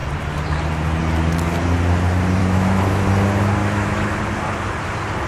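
Diesel engine of an approaching GE GEA-class diesel-electric locomotive, a low steady hum that grows louder over the first couple of seconds and then eases slightly.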